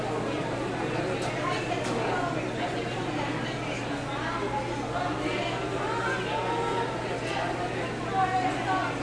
Cl., Medellín, Antioquia, Colombia - Ambiente Zona Comidas Facultad Ingenierias | wallas
Descripción: Zona de comidas de la Facultad de Ingenieras de la Universidad de Medellín.
Sonido tónico: personas hablando, platos, cubiertos y sillas siendo arrastradas.
Señal sonora: avión pasando y fuente.
Técnica: Zoom H6 & XY
Alejandra Flórez, Alejandra Giraldo, Mariantonia Mejía, Miguel Cartagena, Santiago Madera.